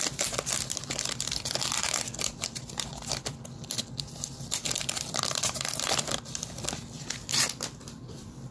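Foil wrapper of a trading-card pack being torn open and crinkled by hand, a run of short rips and crackles that thins out near the end.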